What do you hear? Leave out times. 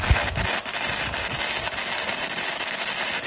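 Stick-welding arc from a small portable inverter welder burning a 6013 rod at about 110 amps, crackling and sizzling.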